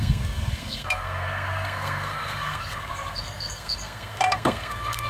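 A kitchen knife cutting chunks off a potato held in the hand over a bowl, heard as a few sharp clicks, the loudest two close together past the middle. Small birds chirp in the background over a low steady hum.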